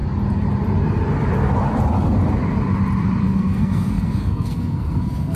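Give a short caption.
A motor vehicle passing.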